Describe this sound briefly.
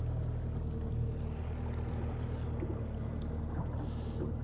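Outboard motor running steadily at slow trolling speed, a low even hum, with water washing and churning in the boat's wake.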